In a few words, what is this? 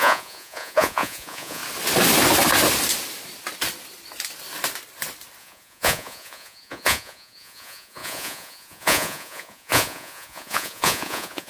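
knocks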